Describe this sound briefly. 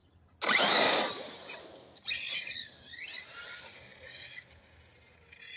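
Arrma Kraton RC monster truck's brushless electric motor whining in bursts of hard throttle, the pitch rising as it speeds up, with tyre noise on asphalt.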